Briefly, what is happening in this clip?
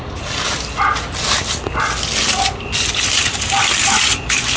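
Aluminum foil crinkling and rustling in irregular patches as a foil-wrapped tri-tip is opened by hand on a wooden cutting board.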